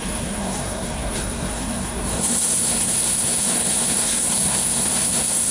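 Water running from a kitchen faucet: a steady hiss that starts suddenly about two seconds in and cuts off near the end.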